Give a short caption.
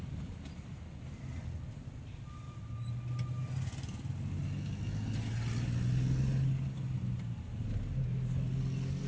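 Vehicle engine running steadily as heard from inside the cabin while driving.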